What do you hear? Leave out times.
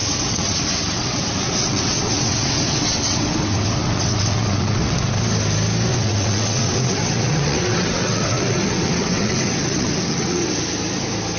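Steady low machine hum, like a nearby engine running.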